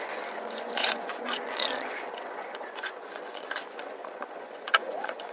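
Engine oil being poured from a bottle into the engine's filler, heard faintly as soft gurgles and handling noise, with a few small clicks, the sharpest about four and a half seconds in.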